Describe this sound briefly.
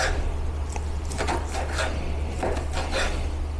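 Kitchen knife slicing through a cooked chicken breast onto a plastic cutting board: several faint, irregular cuts and taps.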